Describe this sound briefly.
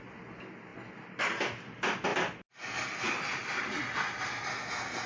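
Small hard clinks and taps of metal and glass tools being handled on a goldsmith's bench.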